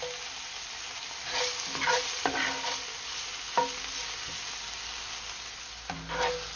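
Sliced onion, sweet peppers, tomato and thyme sautéing in hot olive oil in a skillet, a steady sizzle, with a few knocks and scrapes of a spatula stirring them against the pan.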